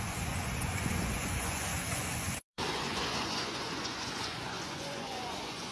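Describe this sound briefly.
Violent storm of wind-driven rain and hail.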